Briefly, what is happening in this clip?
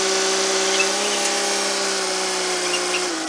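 Truck-mounted knuckle-boom crane running under load while lifting, a steady mechanical whine.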